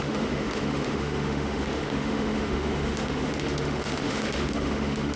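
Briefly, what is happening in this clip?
Clear plastic bag of small plastic beads being handled.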